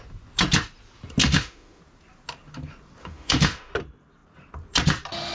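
Pneumatic brad nailer firing nails into wooden slats: five sharp double cracks, each shot followed at once by a second crack, spaced about one to two seconds apart. Near the end a mitre saw starts and runs steadily.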